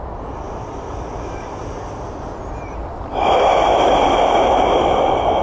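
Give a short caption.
A man's long, forceful breath out through the mouth.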